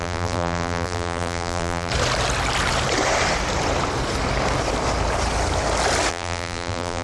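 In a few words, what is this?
sea waves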